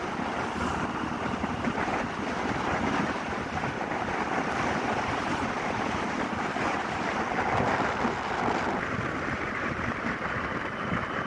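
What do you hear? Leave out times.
Wind rushing over the microphone of a moving motorbike, with steady road and engine noise.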